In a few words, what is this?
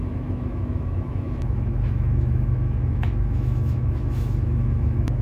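rumble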